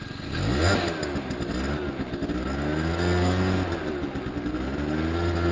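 Aprilia SR50 scooter's small two-stroke engine, just restarted after stalling, revving up sharply about half a second in and then running with its pitch rising and falling as the scooter moves off.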